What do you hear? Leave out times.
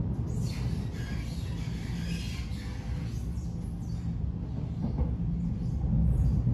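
Cabin noise of an SMRT R151 metro train running: a steady rumble of wheels on track.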